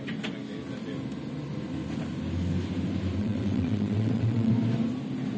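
Ikarus-Ganz 280.94 articulated trolleybus with Ganz electric drive running along the road: a steady low hum of the traction drive over road rumble, getting louder about halfway through, with a couple of faint clicks near the start.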